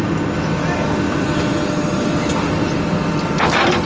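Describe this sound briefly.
JCB 3DX backhoe loader's diesel engine running steadily while the backhoe bucket digs soil.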